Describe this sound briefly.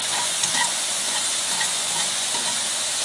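Diced shiitake mushrooms sizzling in hot oil in a nonstick wok while being stirred, with light clicks of the wooden utensil against the pan.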